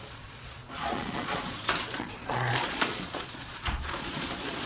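Plastic wrapping rustling and crinkling as it is handled and pulled off a helmet, with a low thump about four seconds in.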